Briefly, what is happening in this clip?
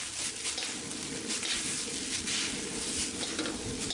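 Noodles stir-frying in a hot wok: a constant sizzle with repeated scrapes and clicks of metal utensils tossing the noodles against the steel.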